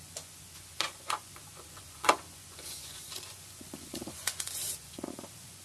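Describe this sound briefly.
Scattered clicks and knocks from hands handling the Mac Pro's aluminium tower case, over a steady low hum.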